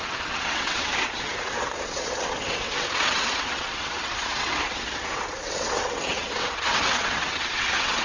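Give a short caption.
A stream of rice grains pouring from a swinging pendulum cone onto sheets of rice paper: a continuous dry, crackling patter that rises and falls in level, mixed with the rustle and crinkle of the paper being handled.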